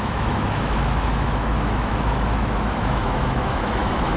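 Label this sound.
vehicle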